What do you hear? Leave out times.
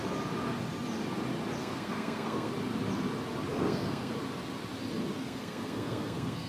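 Steady low rumble of background noise with no speech, with a few faint short high chirps now and then.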